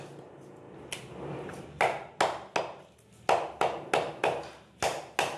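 Meat cleaver chopping lamb ribs through the bone on a wooden log block. One strike comes at the start, then about two seconds in a quick run of about nine sharp chops in small groups.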